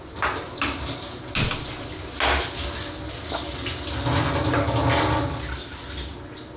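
A hand-held gas lighter clicking four times to light a gas stove burner under a steel milk pot. The fourth click is the loudest. It is followed by a soft rushing sound with a low rumble for about two seconds.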